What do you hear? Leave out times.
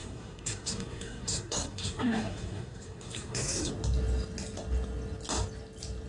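Mukbang eating sounds: metal forks clicking and scraping on plastic plates as chowmein noodles are twirled and lifted, with chewing and small mouth noises in between. A faint steady hum sits underneath.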